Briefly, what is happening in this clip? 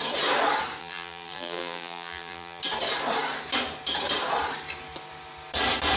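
Metal spoon scraping and stirring mutton as it fries in a pressure cooker pot, in irregular strokes.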